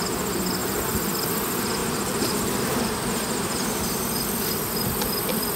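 Honey bees buzzing around an opened hive, a faint steady low hum.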